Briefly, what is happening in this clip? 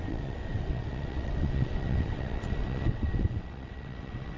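A Boeing 737-700's twin CFM56-7B turbofans spool up for takeoff.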